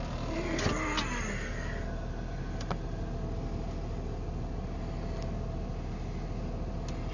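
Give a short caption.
Cummins six-cylinder diesel engine of a 2013 Stallion 42-passenger bus idling steadily with the bus standing still.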